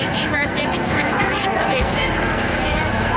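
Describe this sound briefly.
People talking in conversation over background crowd chatter, with a steady low rumble underneath.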